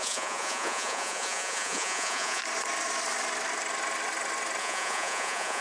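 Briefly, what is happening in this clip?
A steady low mechanical hum runs throughout.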